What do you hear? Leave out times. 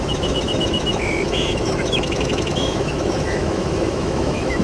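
Steady rush of flowing water, with birds chirping in short bursts several times over it.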